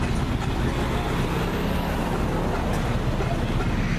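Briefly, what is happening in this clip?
Several classic Minis' four-cylinder engines idling together in a line of stationary cars, a steady low hum that does not change.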